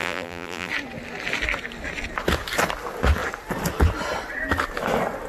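Three sharp knocks a little under a second apart, over faint voices.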